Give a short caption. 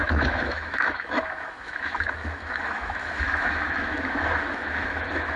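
Whitewater rushing and splashing against a surfboard, picked up close to the water at the board's nose.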